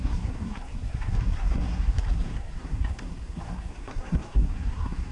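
Mountain bike riding fast along a dirt singletrack: wind buffets the microphone and the tyres rumble over the trail, with scattered clicks and rattles from the bike and a heavier knock about four and a half seconds in.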